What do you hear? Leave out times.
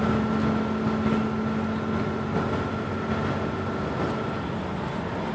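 Inside a moving 2007 Blue Bird Vision school bus, its Caterpillar C7 inline-six diesel pulls steadily over road noise.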